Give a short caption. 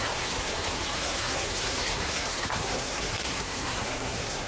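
Steady rushing and pattering of a shallow creek running over rocks, with a few faint ticks.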